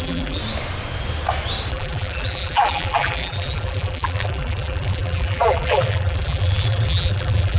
Wharton State Forest, NJ, USA - Bogs of Friendship, Part Three
Dawn settles in along a quiet bog in Friendship.
Chatsworth, NJ, USA, 30 July 2007